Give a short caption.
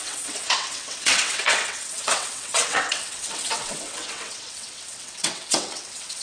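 Scattered clicks and knocks of an aluminium foil tray and chopsticks being handled at the stove, over a faint steady sizzle of hot oil.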